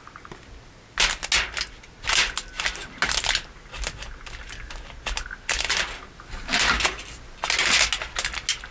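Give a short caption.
Thin plastic wrapper crinkling and rustling as food is unwrapped by hand.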